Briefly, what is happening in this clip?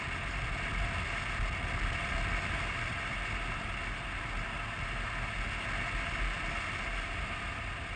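BMW touring motorcycle under way: wind rushing over the microphone with the engine and tyres running underneath.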